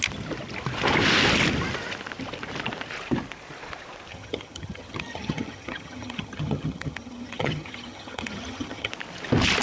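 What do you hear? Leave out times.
Small waves lapping against a fishing boat's hull, with wind gusts on the microphone giving several short swells of hiss and a few scattered knocks and clicks.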